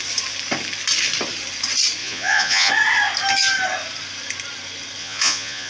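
Metal spatula scraping and clinking against a wok while stir-frying green beans and tofu, with sharp knocks now and then. A rooster crows once, for about a second and a half, about two seconds in.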